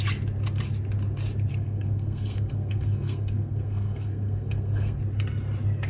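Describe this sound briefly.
Small clicks and scrapes of a metal wristwatch caseback being worked shut tightly by hand.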